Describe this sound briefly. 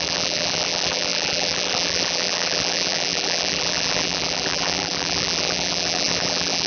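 Dry-coffee huller running steadily, driven by its small engine through a V-belt: a loud, even rushing mechanical noise.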